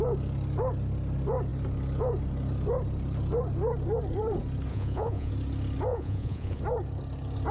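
Doberman pinscher barking over and over, about one bark every three quarters of a second with a quicker run of barks midway, deliberately calling out to another dog. Under it the side-by-side UTV's engine runs steadily.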